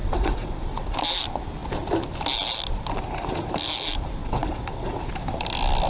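Fishing reel being worked in short spurts: three short mechanical whirs about a second and a half apart, then a fainter one, with a few light clicks. The angler thinks the reel needs a little oil.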